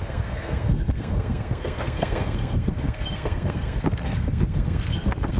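MAN TGA truck with a drawbar grain trailer driving across a stubble field, its diesel engine running under heavy wind buffeting on the microphone.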